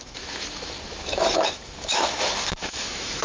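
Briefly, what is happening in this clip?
A hand scoop scraping and crunching through fresh concrete in a metal pan, with a few sharp clicks and knocks of the molds and tools.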